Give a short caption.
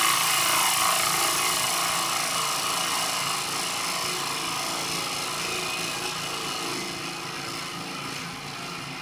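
Gouge cutting a spinning cherry bowl on a wood lathe: a steady hissing scrape of the tool edge on the wood.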